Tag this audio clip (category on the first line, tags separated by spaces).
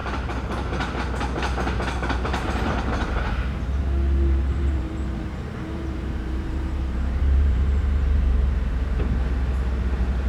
Soundscapes > Urban
machinery beeps vehicles field recording ambience wind construction